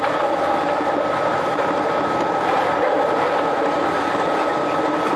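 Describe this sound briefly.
Scarborough RT train (UTDC ICTS Mark I cars) running steadily, a constant rumble with a thin high tone held over it.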